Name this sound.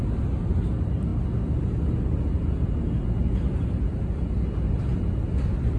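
vehicle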